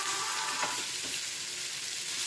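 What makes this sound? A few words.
frying onion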